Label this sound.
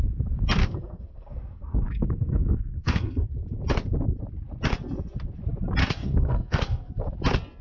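gun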